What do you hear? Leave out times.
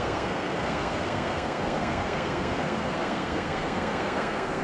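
Steady rushing of a shallow creek's flowing water, an even, unchanging wash.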